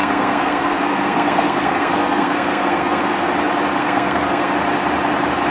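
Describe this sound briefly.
Bullard Cutmaster 54-inch vertical turret lathe running: a steady mechanical hum with a few held tones in it. A few faint clicks sound over it.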